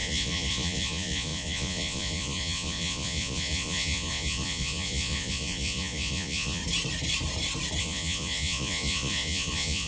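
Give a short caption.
Takamura Chromax knife's steel blade being sharpened on a waterstone, scraping back and forth over the stone in continuous strokes.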